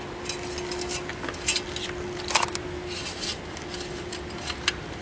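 Scattered light clicks and short metallic scrapes from a fluid dipstick being handled in a truck's engine bay, over a steady hum.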